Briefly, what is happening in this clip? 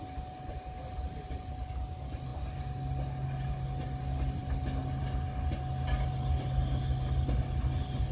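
A train running past on the rails.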